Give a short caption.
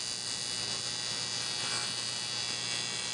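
AC TIG welding arc buzzing steadily on the aluminium crankcase of a 1947 Harley-Davidson EL knucklehead, a repair weld on a cracked case, with a hiss over the buzz.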